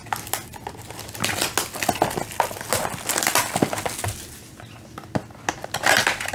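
Plastic shrink wrap crinkling and tearing as it is stripped off a trading-card blaster box, in irregular crackles, with the sharpest burst about five and a half seconds in.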